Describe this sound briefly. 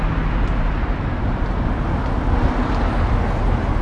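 Road traffic going by on a street, heard through a steady rush of wind on the microphone of a camera carried on a moving bicycle.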